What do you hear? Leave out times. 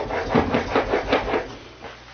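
A plane iron in a Veritas MK.II honing guide being rubbed back and forth on a wet 1000-grit Norton waterstone in quick, even scraping strokes, working the bevel until a burr rolls onto the back of the iron.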